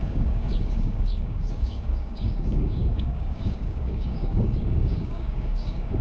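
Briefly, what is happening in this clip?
Steady low wind rumble on a ride-mounted action camera's microphone from riding along a road.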